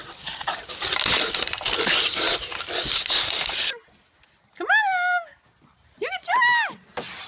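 Loud rustling and knocking on the microphone for about four seconds as the camera is jostled, then two short high-pitched cries about a second apart, each rising and then falling in pitch.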